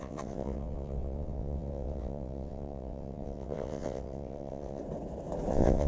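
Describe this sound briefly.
Steady low outdoor rumble.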